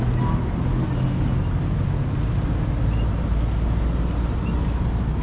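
Steady road traffic noise, with a low engine rumble that swells in the middle.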